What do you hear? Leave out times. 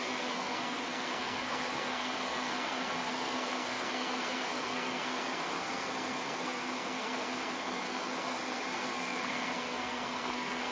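Fire truck's diesel engine and water pump running steadily at raised revs to feed the hose lines: a constant loud drone with a steady hum.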